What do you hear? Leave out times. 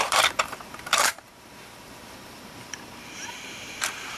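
A quick run of sharp plastic clicks and rattles as a tape cassette is fitted into the open cassette compartment of a Sony Digital8 camcorder.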